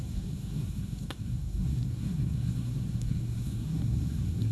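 Wood fire crackling, with a few sharp pops about two seconds apart, over a steady low hum that grows louder about a second in.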